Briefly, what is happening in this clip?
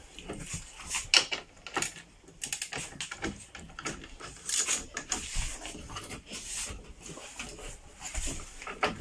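Irregular clicks, taps and knocks of a screwdriver and hands working on a chipboard bed frame as it is assembled.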